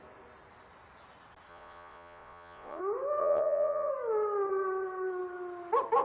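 A dog howls once, beginning about two and a half seconds in: the call rises, holds, then slides slowly lower, wavering a few times near the end.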